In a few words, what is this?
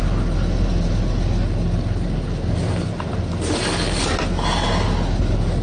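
eating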